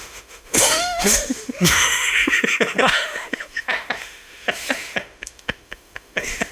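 Several people laughing together in short, irregular bursts, starting about a second in.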